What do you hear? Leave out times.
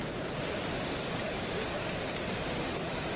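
Steady din of a busy exhibition hall, a wash of crowd chatter, with a model train running round the curved track.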